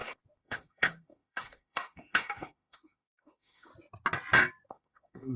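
Cutlery clinking against a plate in a string of short, sharp clicks, the loudest pair about four seconds in, with a brief low hum from a voice just before the end.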